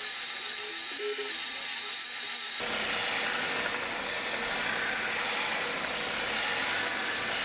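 Triton TSPST450 oscillating spindle and belt sander running with its 450 W motor, the vertically oscillating sanding belt abrading the edge of a wooden block pressed against it. A steady motor whine under the rasp of the belt on the wood.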